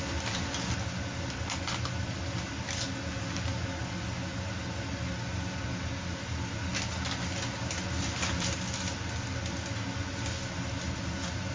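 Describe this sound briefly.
Steady low rumble of a restaurant wok range's gas burner and extractor hood running, with scattered light clinks and scrapes of a metal ladle and tray against the wok.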